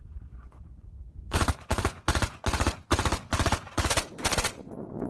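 Suppressed full-auto fire from a 10.3-inch AR-type rifle with a Thunder Beast DSU suppressor, shooting 5.56 M193: about eight short rapid bursts over three seconds, starting about a second in.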